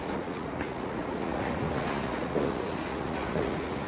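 Steady rumbling noise of strong wind buffeting a steel-clad workshop building.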